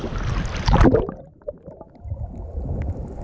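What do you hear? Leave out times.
Wind and sloshing water on an action camera's microphone at the surface.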